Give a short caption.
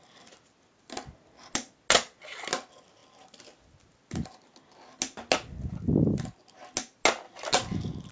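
Fingerboard deck and wheels clacking on a wooden tabletop as it is flicked, popped and landed: an irregular run of sharp clacks, some louder than others.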